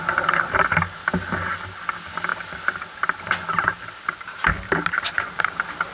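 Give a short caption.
Bicycle freewheel ticking as a loaded touring bike coasts.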